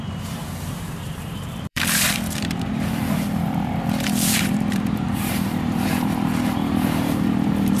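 Unhusked green rice grains rustling and hissing in short bursts as they are scraped and poured by hand, over a steady engine-like motor hum. The sound breaks off for an instant about two seconds in and again near the end.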